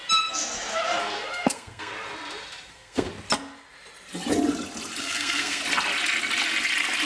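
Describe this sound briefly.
Toilet flushing: a few sharp knocks.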